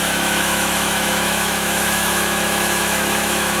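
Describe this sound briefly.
Small mini tractor engine running steadily.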